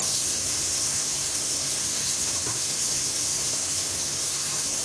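Boiled beef liver pieces sizzling steadily in hot oil in an aluminium karahi, an even hiss with no breaks.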